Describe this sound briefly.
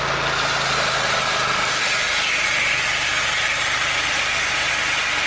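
Timberline 4410 portable sawmill at work: its 30 hp Kohler gas engine runs steadily under load while the circular edger blades saw through a log, cutting a board.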